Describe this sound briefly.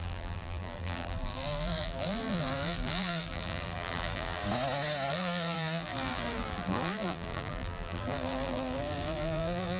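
Motocross dirt bike engines revving hard and easing off, the pitch rising and falling with the throttle, sometimes two at once.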